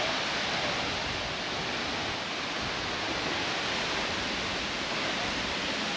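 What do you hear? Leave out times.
Steady rushing of a high waterfall, several tall streams of water plunging from a cliff into a pool.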